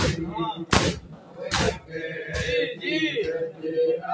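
A group of men doing matam, slapping their bare chests in unison: three loud slaps a little under a second apart, then the men's voices chanting a mourning lament.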